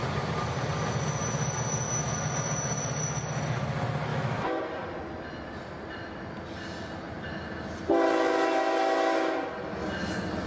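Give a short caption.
Freight train diesel locomotives passing close, engines running and wheels rumbling.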